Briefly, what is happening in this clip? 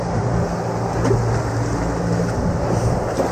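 Twin Suzuki 150 outboard motors running steadily with the boat underway, a low drone under wind buffeting the microphone and water rushing past the hull, with a few brief knocks.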